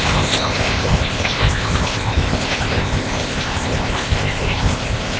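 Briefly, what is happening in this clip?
Steady rushing noise with no distinct events, spread evenly from low to high pitch.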